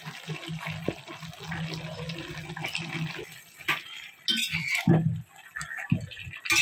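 Perforated metal spatula knocking in a black kadai, then scraping and squishing as it stirs spice-coated turkey pieces near the end, over a faint low hum.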